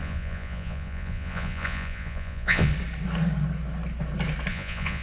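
Ice hockey play: skates scraping the ice and sticks and puck clacking, with one loud sharp clack about two and a half seconds in, over a steady low hum.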